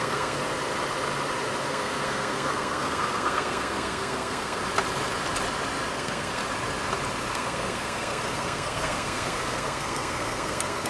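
Steady engine and road noise inside a moving Citroën car's cabin, with one short click about five seconds in.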